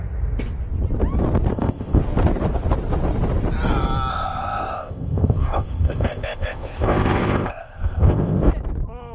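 Rushing wind buffeting a ride-mounted camera's microphone as a SlingShot reverse-bungee capsule is launched, growing loud about a second in. A rider's long strained cry comes about halfway through, with shorter yells and groans after.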